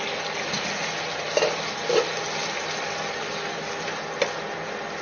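Black chickpeas in a spiced gravy sizzling steadily in a nonstick frying pan, stirred with a silicone spatula. A few soft knocks come as the spatula moves through them.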